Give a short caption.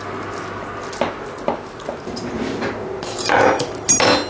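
Metal fork clinking against a ceramic plate: a few light clicks.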